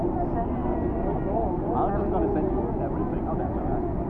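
Steady low roar of Niagara's American Falls, falling water.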